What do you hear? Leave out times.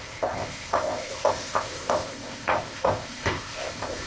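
A spoon scraping and knocking against a metal pot as chopped onion is stirred while it sautés in butter and olive oil, with a faint sizzle underneath.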